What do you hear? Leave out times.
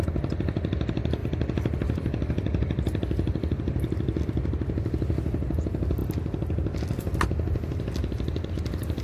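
Small boat's motor running steadily with a fast, even pulsing beat.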